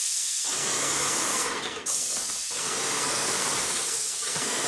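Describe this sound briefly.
Airless paint sprayer gun hissing as it atomises paint onto a wall.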